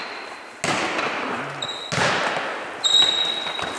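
A football kicked and bouncing on a wooden sports hall floor in a foot tennis rally: three sharp thuds about a second apart, each with a long echo in the hall. A thin high tone is heard after the second and third thuds.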